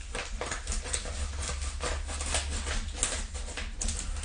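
Scissors cutting through a padded bubble mailer: a quick run of crisp snips and crinkling of the paper and plastic envelope.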